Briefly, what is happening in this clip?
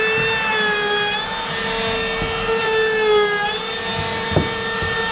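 Milwaukee M18 FUEL brushless cordless trim router running at a high whine while its bit cuts into a wood block. Its pitch dips briefly again and again as the bit bites, recovering in between.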